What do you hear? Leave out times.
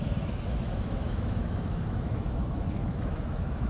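Small motorcycle being ridden in traffic, with a steady low rumble of engine and riding noise. The engine's pitch rises a couple of times as it speeds up.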